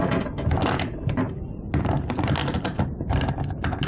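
Irregular light clicks and rattles of small polymer clay charms and a hard plastic compartment box being handled, as charms are sorted and picked out.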